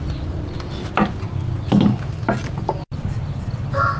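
Four sharp knocks from food preparation, about half a second to a second apart, the first the loudest. Near the end a rooster starts crowing.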